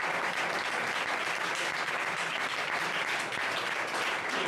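Audience applauding, many hands clapping in a dense, steady patter that thins slightly near the end.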